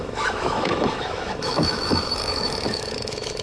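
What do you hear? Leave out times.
A series of short knocks and clunks of gear against a plastic kayak hull.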